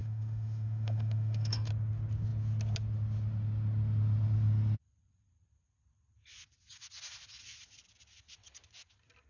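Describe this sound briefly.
Sharp metallic clicks of a Sharps rifle's hammer and lever action being worked by hand, over a loud, steady low hum that starts and stops abruptly.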